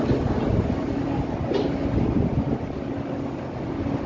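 Steady low mechanical hum with a faint steady tone through it, and one short sharp click near the middle.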